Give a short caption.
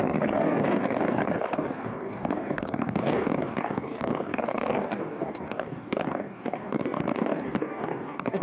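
Aerial fireworks bursting in a steady run.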